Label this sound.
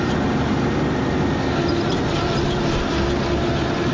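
mower engine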